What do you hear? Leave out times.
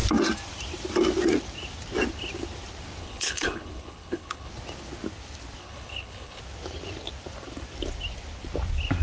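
Handling sounds on a wooden cutting board: scattered soft knocks as grilled ribs and a drink can are set down.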